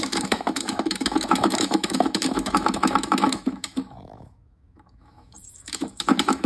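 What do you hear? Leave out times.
Fast, dense clattering and scraping of a hollow plastic cat toy as a Boston Terrier digs at it with its paws.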